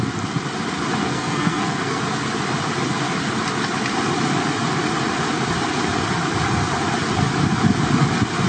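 Steady outdoor rushing noise with wind buffeting the microphone in an uneven low rumble.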